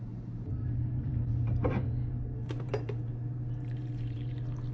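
Coffee poured from a glass drip-coffee carafe into a ceramic mug, with two sharp clinks about one and a half and two and a half seconds in, over a steady low hum.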